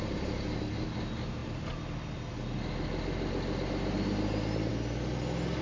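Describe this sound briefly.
Kenworth W900's diesel engine accelerating up through the gears, heard from the cab: its pitch climbs in each gear and drops at each of four upshifts, with a high turbo whine rising and falling along with it.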